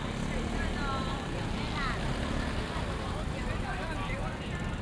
Walking in the traditional market, Traffic sound